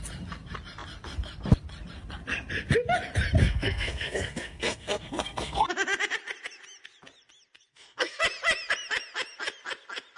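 Laughter: a quick, even string of short giggling 'ha-ha' pulses, about five a second, with a brief gap partway through and a short loud burst right at the end.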